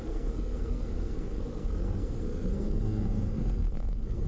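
Low rumble of a van driving, heard from inside the cabin, with the engine note rising briefly a little past the middle as it picks up speed.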